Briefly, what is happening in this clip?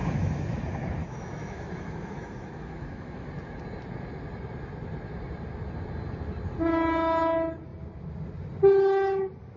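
Enterprise passenger train's horn and passing rumble.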